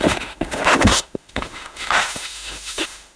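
A paperback book's page being flapped back and forth by hand: paper rustling and flapping in quick irregular strokes, with a few sharper knocks of fingers and paper, the loudest about half a second in.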